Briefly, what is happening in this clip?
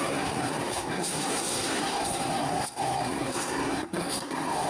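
Copper tube cutting and end-forming machine running, a dense metallic clatter with a steady high whine.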